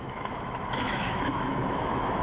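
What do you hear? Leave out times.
Skate blades scraping and carving on rink ice during play around the goal, over a steady hum.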